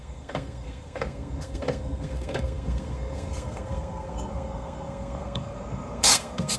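Chinese diesel parking heater running its combustion fan, a steady hum with a faint whine, while the fuel pump ticks about every two-thirds of a second. Near the end come four short hissing sprays of ether starting fluid into the combustion air intake, then a low thump right at the end.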